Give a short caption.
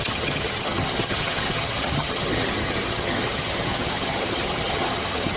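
Steady high-pitched chirring of crickets in a meadow, with a few sharp clicks and snaps scattered through it.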